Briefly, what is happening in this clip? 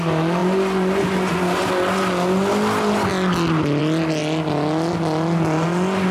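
Audi A4 estate doing a burnout: the engine is held at high revs.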